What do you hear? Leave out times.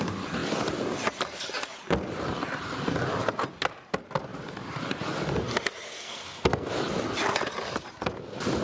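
Skateboard with urethane wheels rolling over concrete ramps, making a continuous rough rumble. Sharp clacks and knocks from the board and trucks hitting the coping and landing come several times throughout.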